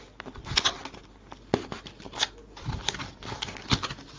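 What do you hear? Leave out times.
Thin plastic packaging crinkling and tearing: a takeaway bowl's plastic lid pulled off and small plastic bags of koshary toppings torn open and squeezed out over the bowl.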